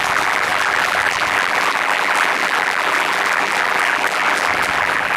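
Audience applauding, a steady, loud wash of clapping.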